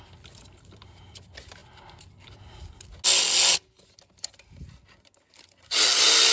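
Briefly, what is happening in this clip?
Cordless electric ratchet running down the new high-pressure fuel pump's bolts with a 13 mm socket, in three bursts.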